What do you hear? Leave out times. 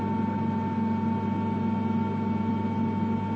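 Steady hum of a Brother HS300 wire EDM machine idling after the cut, with a constant high tone over a low drone.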